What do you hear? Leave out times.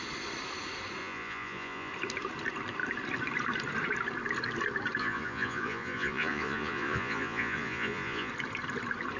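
Scuba diver's regulator breathing, heard underwater.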